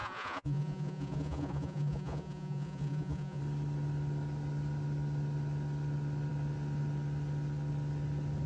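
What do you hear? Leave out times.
Outboard motor on an inflatable boat running steadily, under a rushing hiss of water and air.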